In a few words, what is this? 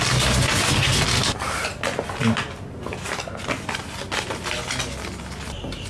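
paper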